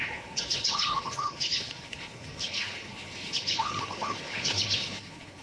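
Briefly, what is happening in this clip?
Birds chirping steadily in quick, high repeated notes.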